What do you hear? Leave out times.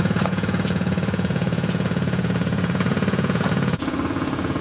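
A motor engine running steadily with a low, fast-pulsing hum.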